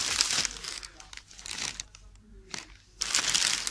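Close rustling and crinkling of handled material right at the microphone, in three bursts: a loud one at the start, a smaller one in the middle and a loud one near the end.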